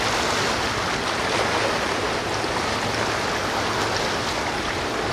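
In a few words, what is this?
waves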